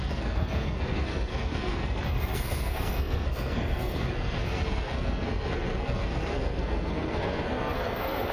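Freight train of autorack cars rolling past at close range, wheels running on the rails in a steady rumble. The rumble drops away and the level falls about seven and a half seconds in as the last car goes by.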